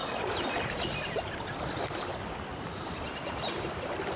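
Steady rush of a shallow creek running over gravel, with a sharp click about two seconds in.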